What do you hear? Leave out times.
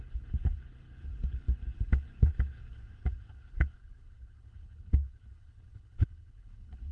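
Wind rumbling on the camera's microphone during travel across bare lake ice, with irregular knocks and clicks from the gear.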